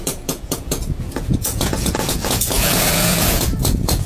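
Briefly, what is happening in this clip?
Industrial sewing machine running in short bursts amid many sharp clicks and knocks.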